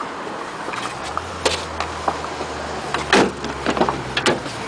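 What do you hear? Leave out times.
Camera handling noise: scattered clicks, knocks and rustles over a steady background hiss.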